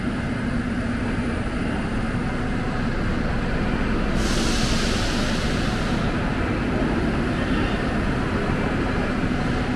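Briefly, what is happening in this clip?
Moscow Metro trains at an underground station platform.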